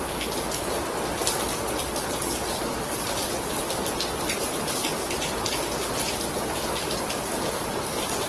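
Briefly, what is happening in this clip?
Steady rain falling on a surface, an even hiss dotted with many distinct drop ticks.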